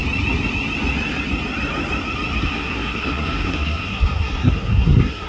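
Thameslink Class 700 (Siemens Desiro City) electric multiple unit at the platform: a steady high electrical whine over a low rumble, with the rumble swelling briefly about four and a half seconds in.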